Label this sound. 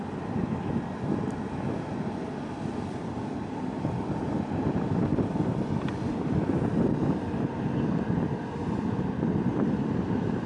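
ship engine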